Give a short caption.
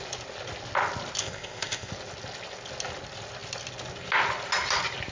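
Yogurt-and-spice masala paste sizzling steadily in a nonstick pan as it is fried down.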